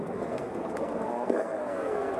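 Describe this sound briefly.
Off-road dirt bike engine running hard on a trail, its pitch rising and falling with the throttle.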